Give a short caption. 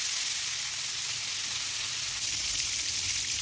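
Whole gourami deep-frying in a wok of hot oil: a loud, steady sizzle with crackling spatter, over a low steady hum.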